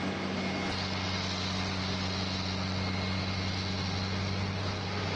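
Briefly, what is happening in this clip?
Dewulf R4060 self-propelled potato harvester running, a loud, steady engine drone with the clatter of its machinery.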